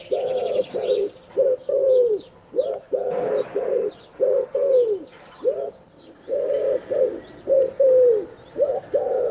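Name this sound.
bird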